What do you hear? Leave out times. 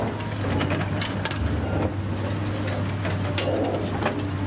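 Caterpillar 336E excavator's six-cylinder diesel engine running steadily under hydraulic load as it digs and swings, with scattered knocks.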